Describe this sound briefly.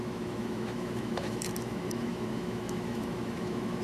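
Fingers prying at a stuck plastic DVD case.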